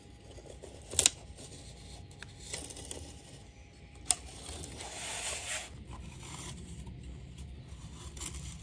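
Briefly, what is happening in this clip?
Hobby knife blade drawn along a steel ruler, slicing excess balsa wood off a wing spar in repeated short scraping cuts, with a few sharp clicks of the blade and ruler.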